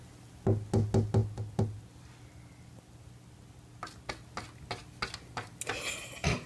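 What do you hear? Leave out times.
A quick run of about six sharp knocks against the window.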